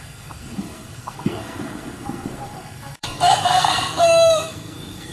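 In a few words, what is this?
rooster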